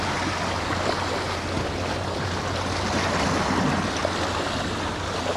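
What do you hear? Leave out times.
Waves surging and washing against granite jetty rocks, a steady rush of surf with wind buffeting the microphone.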